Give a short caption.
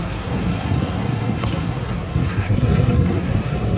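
International DT466 7.6-litre inline-six turbo diesel running steadily.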